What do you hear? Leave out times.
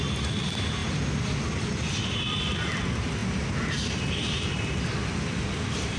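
Outdoor ambience: a steady low rumble, like distant traffic or wind, with short high chirps coming and going throughout.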